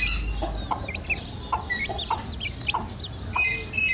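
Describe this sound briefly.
Chickens and young chicks clucking and peeping: many short, high peeps over a run of short, fairly regular clucks.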